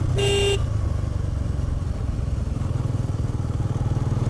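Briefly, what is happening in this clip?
Bajaj Pulsar N160's single-cylinder engine running steadily under way, heard from the rider's seat.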